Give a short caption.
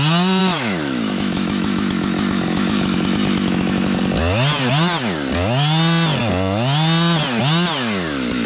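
Gas chainsaw cutting into the base of a large redwood trunk.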